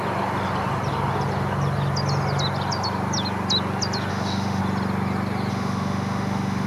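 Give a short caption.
Steady low drone of a distant Northern Class 156 diesel multiple unit's Cummins diesel engines as the train runs along the line.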